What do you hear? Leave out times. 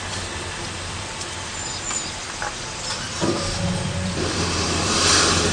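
Low, steady hum of a vehicle idling, heard from inside its cab.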